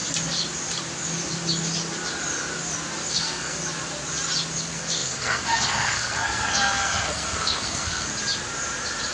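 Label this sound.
rooster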